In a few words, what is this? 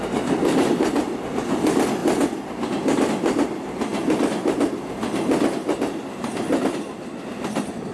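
train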